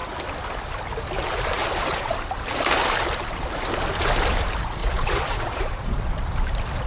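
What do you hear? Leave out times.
A steady, watery hiss of chairside dental suction, with four sharp clicks of metal instruments against the ceramic brackets and archwire spread through it.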